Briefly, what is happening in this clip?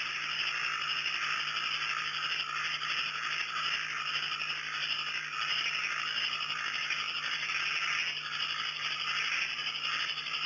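Dense chorus of small frogs and crickets calling together: a steady mass of overlapping rapid trills and chirps, with a low steady drone underneath.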